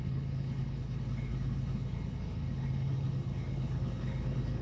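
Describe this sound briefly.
Diesel locomotives of a slow CSX freight train passing a grade crossing, their engines droning steadily and growing louder as the units go by.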